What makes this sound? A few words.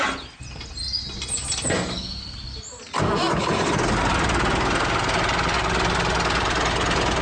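engine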